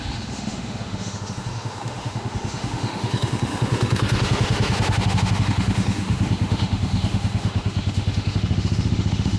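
Motorcycle engine running at low speed, a steady rapid pulsing of the exhaust that grows louder for a few seconds around the middle and then eases.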